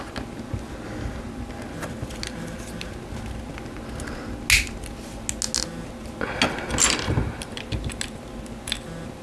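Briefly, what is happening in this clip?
Hard plastic Bionicle/LEGO Technic pieces clicking and clattering as they are handled and fitted together.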